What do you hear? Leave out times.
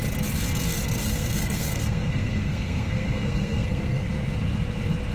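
Boat engine running steadily under way with a low rumble and a wavering hum.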